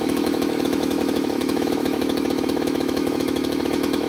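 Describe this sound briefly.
Echo CS-620P two-stroke chainsaw cutting wood under load.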